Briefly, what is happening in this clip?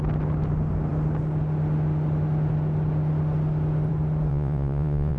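A 115 hp outboard motor running at a steady high speed, pushing a boat along fast, with water rushing past the hull and wind buffeting the microphone.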